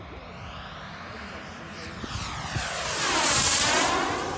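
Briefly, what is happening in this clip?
Ultraflash model jet making three fast low passes. Each pass is a rush of jet noise that swells and fades as the model goes by; the third is the longest, with a high whine that drops in pitch as it passes.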